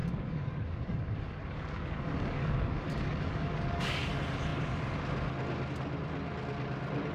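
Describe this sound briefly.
Diesel-electric locomotives of a freight train passing at low throttle on a downgrade: a steady low engine drone with a throbbing pulse.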